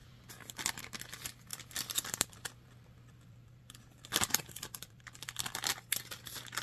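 Small clear plastic bag crinkling and rustling in the hands, in short irregular crackles, with a quiet pause in the middle and a louder burst of crinkling about four and a half seconds in.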